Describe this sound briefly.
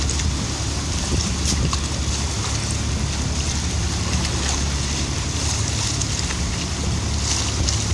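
Fishing boat's engine running steadily under way, with wind on the microphone and water moving along the hull.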